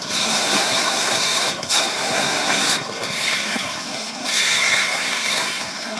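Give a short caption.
Wood lathe spinning a large workpiece.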